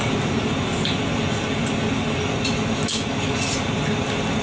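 Steady low rumble of a semi-truck's cab interior, with a few short clicks of chewing close to the microphone.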